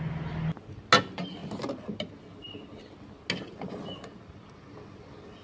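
Water poured into a pot of hot curry broth, stopping about half a second in. Then a metal ladle clinks against the aluminium pot a few times while stirring, the loudest clink just after the pour. Faint bird chirps in the background.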